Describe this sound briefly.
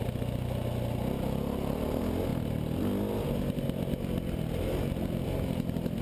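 2010 KTM 450 XC-W dirt bike's single-cylinder four-stroke engine running on a trail ride, its pitch rising and falling with the throttle.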